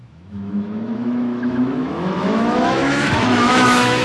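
A car engine accelerating hard, its pitch climbing and its exhaust note growing louder toward the end.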